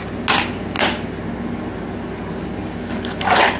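Plastic DVD case being handled and turned over: a brief scuff, two sharp clicks about half a second apart, then a softer scraping rustle near the end.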